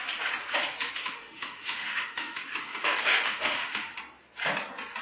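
Stylus scratching and tapping on a pen tablet as Korean characters are handwritten: an irregular run of short scratchy strokes and small clicks, a little louder a few seconds in.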